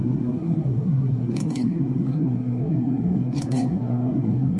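Steady low background hum with three short, sharp double clicks: about one and a half seconds in, about three and a half seconds in, and near the end.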